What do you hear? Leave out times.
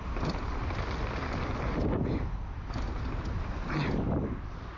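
Mountain bike riding fast down a dirt trail, heard from a camera on the rider: wind buffeting the microphone over the rumble of tyres on loose dirt, with the bike knocking and rattling irregularly over bumps and landings.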